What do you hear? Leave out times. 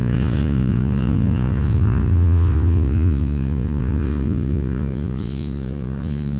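A motor vehicle with a deep engine note passes by on a road.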